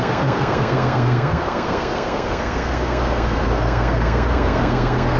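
A shallow mountain stream rushing over rocks, making a steady, loud, even rush of water, with a faint low hum underneath.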